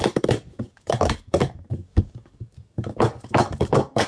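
Plastic Speed Stacks sport-stacking cups clattering as they are rapidly stacked up and brought back down in a 3-3-3 run. Quick clusters of sharp clicks and taps come in short bursts with brief pauses between them, and the clicking is busiest in the last second.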